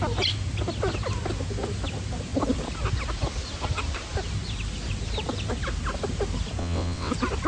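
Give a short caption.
A flock of chickens clucking as they feed, with short scattered calls throughout.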